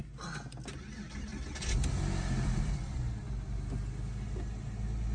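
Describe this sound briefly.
2000 Porsche 911 Carrera 4's water-cooled 3.4-litre flat-six cold-starting: a few clicks.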